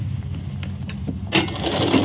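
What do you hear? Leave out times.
Black straight-stitch sewing machine sewing a seam along the edge of a trouser fly, in two spells.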